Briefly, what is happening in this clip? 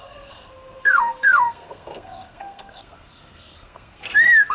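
Black-throated laughingthrush (Poksay Hongkong) singing.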